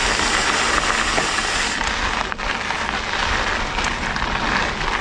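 Mountain bike riding a dirt trail: tyres crackling over dirt and gravel, with wind rumbling on the microphone and a single sharp click a little before two and a half seconds in.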